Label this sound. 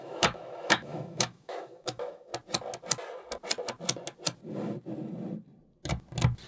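magnetic balls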